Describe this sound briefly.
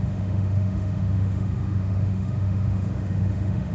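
Steady low machine hum, with faint higher whining tones that fade in and out over it.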